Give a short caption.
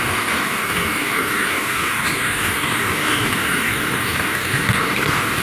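H0-scale model trams running on the layout track: a steady small electric motor whine, with the wheels clicking over rail joints and points.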